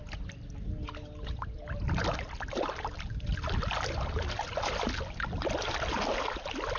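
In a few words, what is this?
fish splashing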